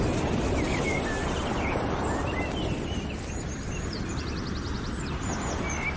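Birds chirping, with short calls and a couple of quick trills, over a steady low rushing noise, like an outdoor nature ambience.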